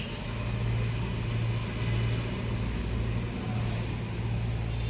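A steady low mechanical hum, like a machine running, over a faint even hiss.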